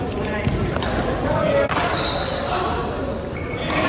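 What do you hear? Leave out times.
Badminton rackets hitting a shuttlecock during a doubles rally, a few sharp hits that ring out in a large gym hall, over background voices.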